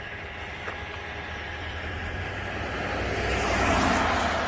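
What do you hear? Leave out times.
Road traffic on damp asphalt: vehicles pass by one at a time, each swelling up and fading away.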